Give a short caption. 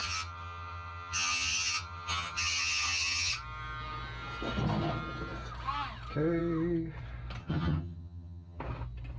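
A Dremel rotary tool grinding into a key blank held in a vise.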